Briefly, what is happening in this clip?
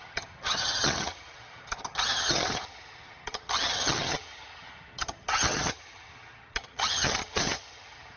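DeWalt cordless impact running intake manifold nuts down in about a dozen short trigger pulls, each a brief whir that rises in pitch, with pauses between.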